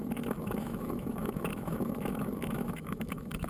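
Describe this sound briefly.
Mountain bike riding fast over a rough dirt road, heard from a camera mounted on the bike: a steady rumble of wind on the microphone and tyres on loose dirt, with constant small knocks and rattles from the bumps.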